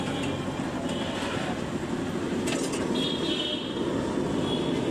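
Busy city-street traffic noise, a steady rumble, with a high squeal that fades in and out and a brief metallic clatter about two and a half seconds in.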